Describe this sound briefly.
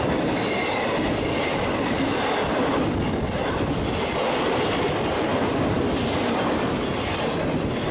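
CSX intermodal freight train's flatcars, loaded with trailers and containers, rolling past at close range: a steady, loud noise of steel wheels on rail.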